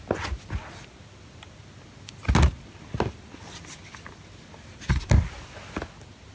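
Plastic DVD cases being handled and set down: a few separate sharp clacks and knocks, with two louder ones about two and five seconds in.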